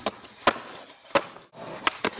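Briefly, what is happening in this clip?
Skateboard wheels rolling on concrete, with many sharp clacks of tail pops and landings and the board scraping along a concrete ledge. The rolling sound changes abruptly several times.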